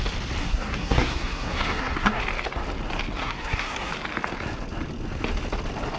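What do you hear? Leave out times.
Mountain bike riding over dirt and stone-paved trail: tyres rumbling and crunching over rock, with the chain and bike rattling and clicking throughout.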